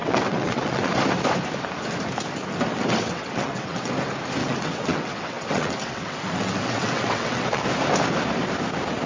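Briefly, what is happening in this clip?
Vehicle driving along a road, with wind rushing over the microphone and road noise, and scattered knocks and rattles from bumps.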